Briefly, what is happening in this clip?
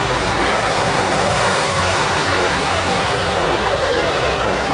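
Boeing 787-9 Dreamliner's jet engines running at high power as it rolls for takeoff.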